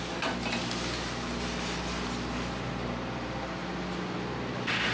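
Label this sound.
machinery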